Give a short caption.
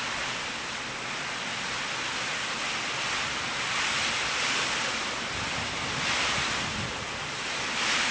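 Sustained storm-force wind of a tropical storm, around 80 km/h, rushing steadily with heavy rain.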